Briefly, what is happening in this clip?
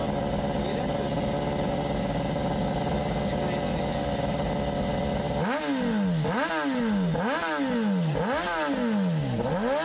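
BMW superbike's inline-four engine revved on the spot.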